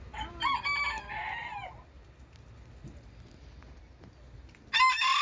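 A booted bantam rooster crowing twice: one crow about half a second in, and another near the end that runs on past it.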